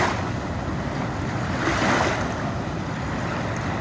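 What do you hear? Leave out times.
Small waves lapping and washing up on a gravel shore, with wind on the microphone; a few louder surges stand out.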